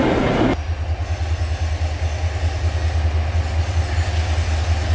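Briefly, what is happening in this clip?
Diesel freight train passing close, a loud rush of wheel and rail noise.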